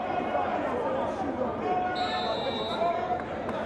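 Indistinct shouting and talk of players and spectators at an outdoor football match, with a whistle blown and held for just over a second, starting a little past halfway.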